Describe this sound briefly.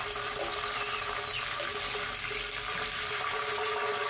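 Hot frying oil sizzling and bubbling steadily in a pan, with a breaded chicken cordon bleu roll still frying in it, and a few faint ticks.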